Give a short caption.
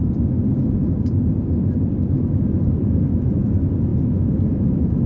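Steady low cabin noise of an airliner climbing after takeoff: engine and rushing-air noise heard from inside the passenger cabin at a window seat, even and unbroken throughout.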